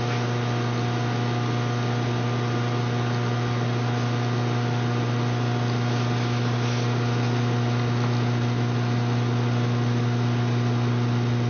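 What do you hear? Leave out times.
Low, steady mains hum from a 175-watt mercury vapor light fixture's magnetic ballast while a freshly started mercury vapor bulb warms up toward full power; the hum slowly grows louder.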